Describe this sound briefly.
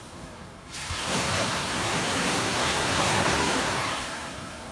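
Small sea waves washing in on the beach in two swells.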